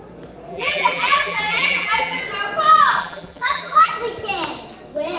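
High-pitched children's voices shouting and calling out in three loud stretches, starting about half a second in, with short breaks.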